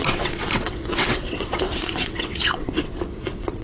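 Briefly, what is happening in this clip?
Crispy Popeyes fried chicken being bitten and chewed close to the microphone: many small, sharp crunches of the fried breading, with wet chewing between them.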